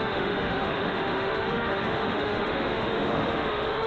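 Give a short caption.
Blade 200QX quadcopter's brushless motors and propellers heard up close from the onboard camera: a loud, steady buzzing whine with a rushing noise of air under it. The pitch dips and rises again several times as the throttle changes in flight.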